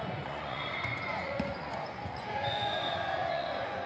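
Echoing hall noise of indoor volleyball: a steady murmur of crowd voices with short sneaker squeaks on the court, and one sharp ball smack about one and a half seconds in.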